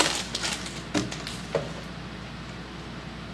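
Foil trading-card pack wrapper crinkling and crackling in the hands as it is torn open, with a few sharp crackles in the first two seconds.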